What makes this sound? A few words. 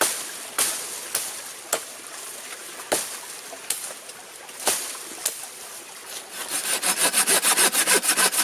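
hand saw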